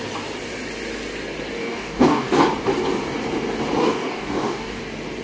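Kobelco EC220E excavator's engine running steadily, and about two seconds in a run of loud clattering thuds lasting a couple of seconds, from a bucketload of dirt and stones dropping into a steel truck body.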